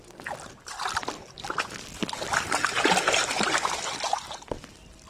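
Shallow river water splashing and sloshing at the bank as a hooked trout is landed and hands go into the water, a quick run of wet splashes that builds up about half a second in and dies down near the end.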